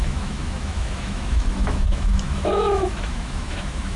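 A domestic cat meows once, short and fairly faint, about two and a half seconds in, over a low background hum.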